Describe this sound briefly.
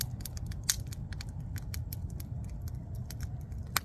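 Wood campfire crackling.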